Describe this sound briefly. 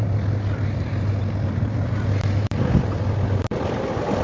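Wind rumbling on the microphone over a steady low engine hum as a large cargo ship passes.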